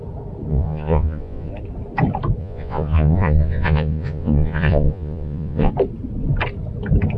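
Water slapping against a small open boat's hull, with irregular knocks and clicks over a low rumble.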